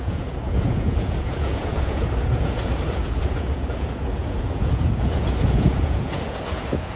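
New York City subway train running past on the rails, a steady rumble that grows a little louder about half a second in and eases off near the end.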